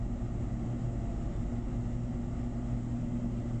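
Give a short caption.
The car ferry Kakeroma's diesel engines running steadily while it holds at the pier.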